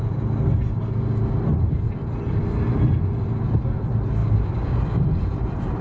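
Steady engine and road drone of a moving car, heard from inside the cabin.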